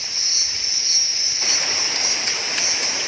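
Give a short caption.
Insects chirring in a steady, high-pitched drone.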